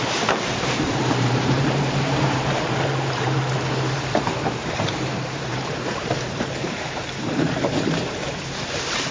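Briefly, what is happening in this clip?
Wind buffeting the microphone over choppy open water, with sea splash and rushing water throughout.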